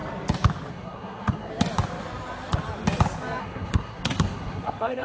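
A volleyball being struck and bounced: about a dozen sharp, irregular thuds over the hall's steady background of crowd chatter.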